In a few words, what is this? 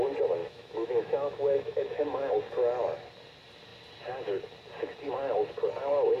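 weather radio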